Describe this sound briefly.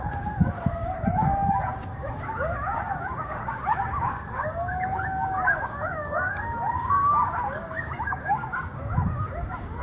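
A pack of wild canids, announced as live wolf howling, howling and yipping in chorus, with many overlapping rising and falling calls.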